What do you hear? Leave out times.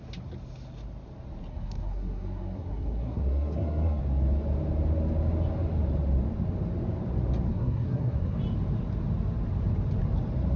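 Car driving in city traffic, heard from inside.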